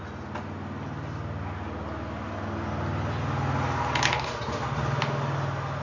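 Woven fiberglass cloth rustling and crackling as it is laid over a resin-wet mold, loudest about three and a half seconds in with a couple of sharp crackles. A steady low hum runs underneath.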